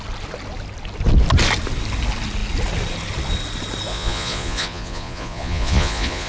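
Long cast with a feeder rod: a swish about a second in, then the line hisses off the spinning reel's spool for about three seconds and stops abruptly as the cast is checked. Small waves lap in the background.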